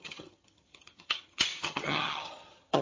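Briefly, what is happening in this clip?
Thin sheet steel from beer cans being handled and bent into a cylinder, crinkling and rattling.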